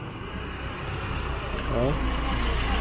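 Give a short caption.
An SUV driving slowly past on a town street, its engine and tyre noise swelling steadily as it comes near.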